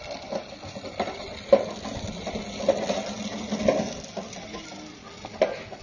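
Wood fire crackling under a metal pan as sticks are pushed into it: scattered clicks and small knocks, the sharpest about one and a half seconds in.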